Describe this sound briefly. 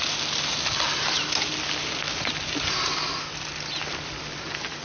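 Outdoor ambience: a steady low hum with a few sharp clicks.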